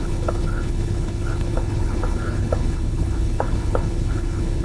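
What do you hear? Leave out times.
Shoulder bolt being turned in with a T-handle driver.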